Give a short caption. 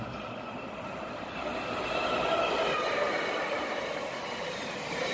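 Freight train passing through at speed, its wagon wheels rumbling and squealing on the rails.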